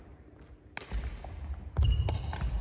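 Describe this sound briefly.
Badminton rally on a wooden gym floor.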